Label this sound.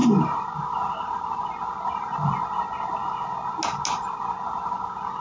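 computer mouse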